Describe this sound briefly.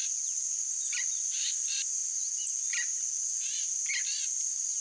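Steady high-pitched insect chorus, with many short chirping calls scattered over it throughout.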